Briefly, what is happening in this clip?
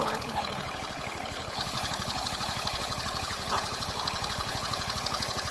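Small motor scooter engine idling steadily, a fast, even beat that runs on unchanged.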